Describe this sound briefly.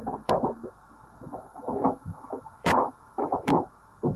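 Dental suction tip gurgling and slurping irregularly as it draws off irrigation fluid and blood during implant drilling.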